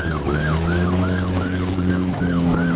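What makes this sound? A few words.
police siren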